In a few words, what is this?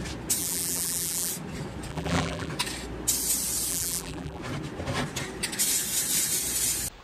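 sander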